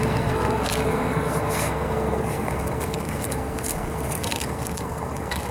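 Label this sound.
rumble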